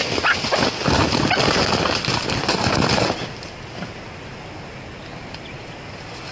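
Rustling and crackling of dry stalks and leaf litter, with a red junglefowl rooster flapping and struggling in a foot snare as it is grabbed. The commotion stops suddenly about three seconds in, leaving only a faint steady high hiss.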